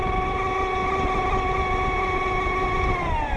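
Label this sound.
RC boat motor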